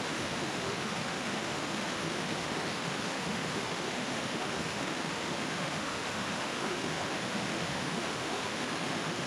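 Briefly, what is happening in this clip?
Kiyomizu Falls, a thin waterfall down a rock face: a steady, even rush of falling water with no change throughout.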